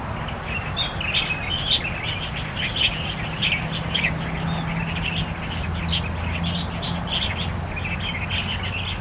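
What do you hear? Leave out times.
Light-vented bulbuls chirping: a dense, continuous run of short, quick calls that overlap. Over them a thin steady high whine, and a low hum that swells and fades now and then.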